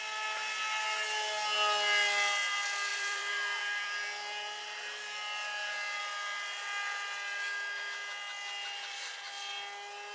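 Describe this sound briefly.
Electric motor and propeller of a foam RC F-22 model jet whining steadily in flight, with small shifts in pitch as the throttle and passes change.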